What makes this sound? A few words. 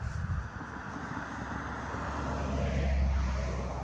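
wind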